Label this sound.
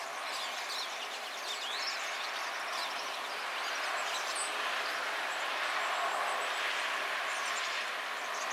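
traffic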